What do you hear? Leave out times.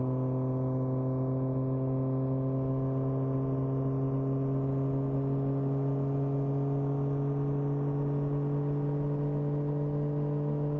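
2004 Honda CBR1000RR Fireblade's inline-four engine heard through a Jardine titanium exhaust, pulling steadily in one gear at highway speed with its revs climbing slowly and evenly.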